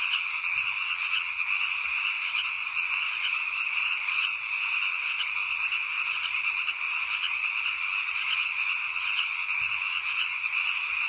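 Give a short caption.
A steady, dense chorus of calling frogs, a fast even pulsing that runs on without a break.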